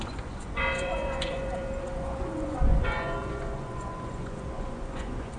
Carrer Major, Altea, Spain - (33) Multiple bells
Binaural recording of multiple bells.
recorded with Soundman OKM + ZoomH2n
sound posted by Katarzyna Trzeciak